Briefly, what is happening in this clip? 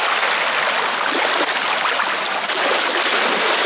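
Small waves lapping on a pebble beach: a steady wash of water with scattered faint ticks.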